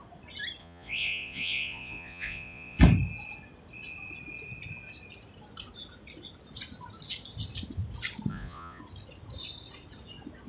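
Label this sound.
street ambience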